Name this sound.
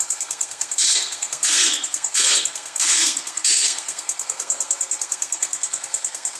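engine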